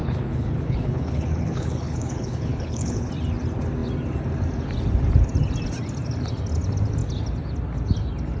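Evening birds chirping, many short high chirps scattered throughout, over a steady low outdoor rumble that swells briefly about halfway through.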